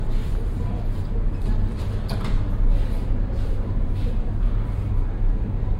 Poznan, new bus depot - waiting room
(binaural) waiting room of the new main bus depot in Poznan, located on the ground floor of a big shopping centre. people purchasing tickets for their joruneys. ticket sales person talking to them through a speaker. shopping center sounds coming from afar.